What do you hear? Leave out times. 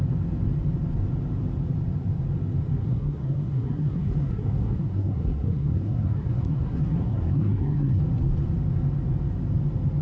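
Steady low rumble of a moving car, engine and tyre noise heard from inside the cabin.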